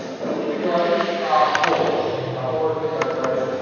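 A person's voice, talking or chanting, with a few short sharp clicks partway through.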